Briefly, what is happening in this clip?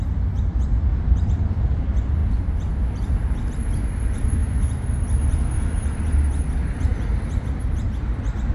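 City park ambience: a steady low traffic rumble from the adjacent street, with a few birds chirping and faint regular ticking.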